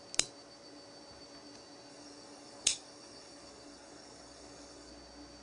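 Two sharp metallic clicks about two and a half seconds apart from a spring-assisted pocket folding knife as its blade and latches are worked by hand, over a faint steady hum.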